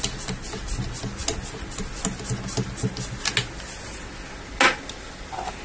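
Hands handling the tool rest of a small bead-turning lathe, making faint clicks and taps, with one sharp click about four and a half seconds in. The lathe motor is not running.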